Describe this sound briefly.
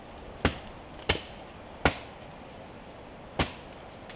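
A series of sharp knocks, about six strokes at uneven intervals, over a faint, steady, high buzz.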